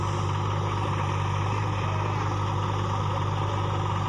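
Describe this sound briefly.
Diesel engines of a Sonalika tractor and a JCB backhoe loader running with a steady low hum.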